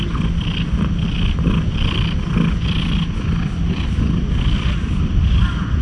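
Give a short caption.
Tabby cat purring steadily while being stroked.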